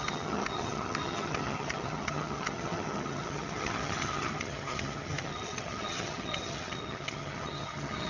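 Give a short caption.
Diesel engines of container trucks running steadily, with a steady high whine and a light regular ticking.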